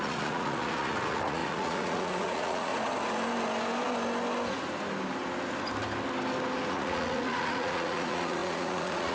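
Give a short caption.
Tuned Volvo 850 T5R's turbocharged inline five-cylinder engine, heard from inside the cabin, running hard. Its note rises and falls repeatedly as the car accelerates and lifts for corners.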